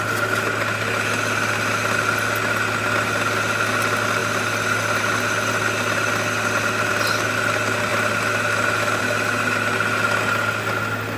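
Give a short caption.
Metal lathe running with its chuck spinning a small steel tube: a steady motor hum under a steady high-pitched whine.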